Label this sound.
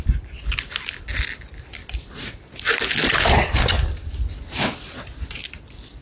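animal hide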